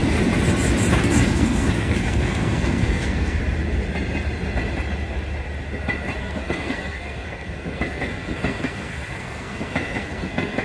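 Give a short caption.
A passenger train passing close by.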